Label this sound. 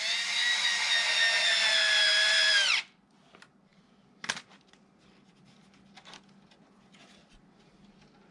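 drill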